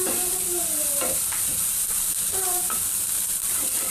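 Chopped onion and chana dal frying in oil in a nonstick pan, a steady sizzle as a wooden spatula stirs them, with scattered scraping clicks; the onion is being sautéed until soft.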